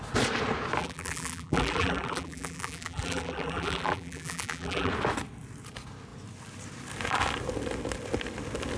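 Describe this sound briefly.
Dry sand-cement clumps crushed by hand over a plastic sieve: gritty crunching and crackling in irregular bursts, with the hiss of powder sifting through the mesh.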